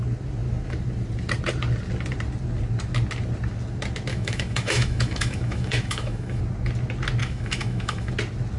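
Irregular small plastic clicks and taps as the internal parts of an Adventure Force Desperado foam-dart blaster are worked by hand inside its opened plastic shell. The sharpest clicks come about four and a half and five and a half seconds in.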